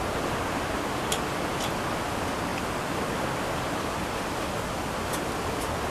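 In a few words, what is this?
crossbow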